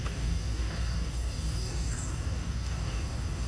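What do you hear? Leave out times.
Outdoor ambience: a steady low rumble with a few faint, short, high chirps scattered over it.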